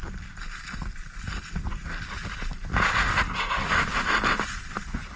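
Wind buffeting the microphone over footsteps and rustling through dry grass, with a louder crackly rustle from about three to four and a half seconds in.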